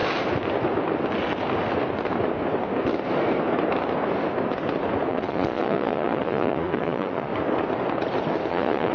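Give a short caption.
Many fireworks and firecrackers going off at once, their crackles and bangs merging into a steady, dense din.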